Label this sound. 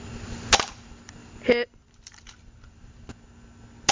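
airsoft pistol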